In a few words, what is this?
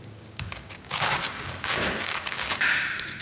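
juicer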